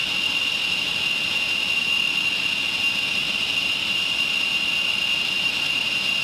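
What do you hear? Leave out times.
A-10 Thunderbolt II jets' TF34 turbofan engines running on the ground, giving a steady high-pitched whine over a jet rush.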